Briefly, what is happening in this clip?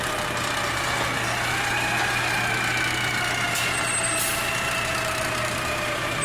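Fire truck engine running steadily on scene, a constant low drone.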